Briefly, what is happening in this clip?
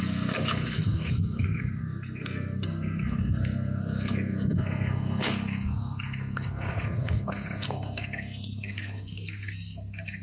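Insects buzzing steadily at a high, even pitch, with a short chirping call repeated over and over.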